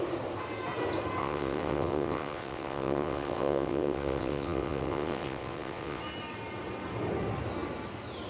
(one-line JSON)
{"title": "Parque De La Sal, Zipaquirá, Cundinamarca, Colombia - Mine of the Salt Cathedral of Zipaquirá - Outside", "date": "2021-05-22 13:00:00", "description": "In this audio you will hear the outside of the mine of the Salt Cathedral of Zipaquirá. This point is the tourist area and meeting point of all visitors, where you can carry out various activities, on site you can hear the wind breeze widing the trees and singing various species of birds, people carrying out activities and in the background the practice of an orchestra indigenous to the country.", "latitude": "5.02", "longitude": "-74.01", "altitude": "2671", "timezone": "America/Bogota"}